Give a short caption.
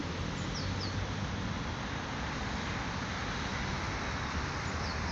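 Steady city street traffic noise with a low rumble.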